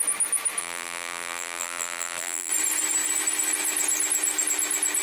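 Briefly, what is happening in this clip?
Electric hand drill running a long, thin twist bit through wood to bore a hinge-pin hole, held under light pressure so the bit does not bend and wander.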